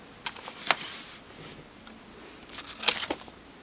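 Hands handling an open Blu-ray steelbook case: faint rustles with a few light clicks, one about a second in and a short cluster a little after three seconds.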